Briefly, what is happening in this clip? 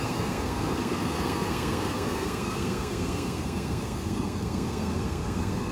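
Heavy surf on a sandy beach: a continuous wash of breaking waves and foaming whitewater.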